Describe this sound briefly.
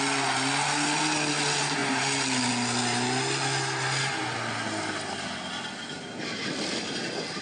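A V8-engined UAZ off-roader's engine revving hard on a sprint run.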